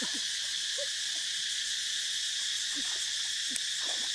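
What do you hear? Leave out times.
Steady chorus of insects, with scattered short frog calls throughout.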